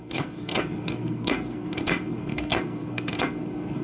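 Kitchen knife chopping through an onion and knocking on a cutting board, in a string of irregular sharp taps about two a second.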